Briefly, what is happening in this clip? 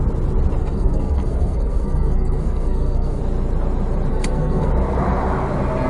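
Car driving along a town road: a steady low engine and tyre rumble.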